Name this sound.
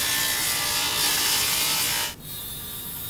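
table saw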